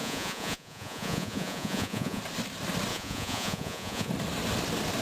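Dog sled heavily loaded with birch logs running over a snow trail: a continuous rumbling, scraping noise from the runners and the jolting sled, with many small knocks and clatters, starting in earnest about a second in.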